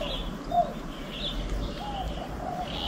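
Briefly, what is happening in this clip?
Doves cooing in repeated short phrases, with scattered higher chirps from other birds.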